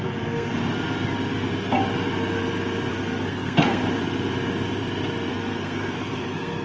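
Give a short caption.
Tata Hitachi Zaxis 210LCH hydraulic excavator's diesel engine running steadily under load as it digs and dumps soil, with a couple of short knocks from the bucket and arm.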